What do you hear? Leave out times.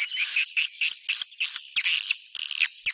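Swiftlet roosting-call lure recording ('suara inap') of edible-nest swiftlet calls, used to keep swiftlets settled in a swiftlet house.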